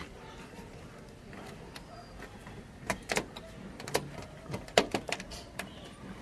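Hands working the rubber door seal and trim along the roof edge of a Nissan NV350 van to tuck wiring behind it: a scatter of sharp clicks and knocks, mostly between two and a half and five seconds in.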